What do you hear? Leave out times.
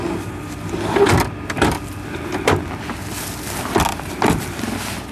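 Helicopter cabin door being handled and latched shut.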